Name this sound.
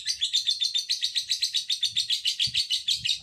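lovebird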